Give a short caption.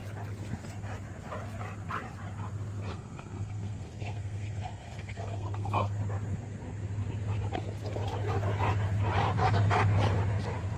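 A Doberman Pinscher puppy and a Saint Bernard puppy playing together: dog sounds, with panting, and a scatter of short noises.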